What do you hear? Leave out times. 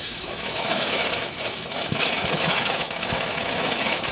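A ground firework sending a stream of glowing stars up into the air.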